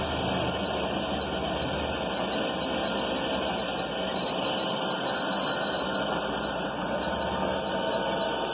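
Homemade electric kite-line winding machine running steadily, its motor and belt-driven spool whirring as kite line is wound onto a can spool. A low hum under the whir eases off after about two seconds and comes back near the end.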